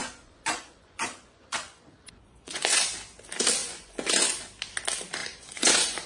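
Fingertips poking a sheet of glittery slime, each poke a sharp pop, about two a second. About halfway through, the hands press and gather the slime and the pops give way to longer, louder crackling squelches.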